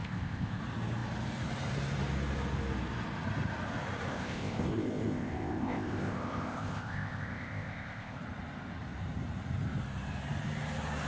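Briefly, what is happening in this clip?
Road traffic noise.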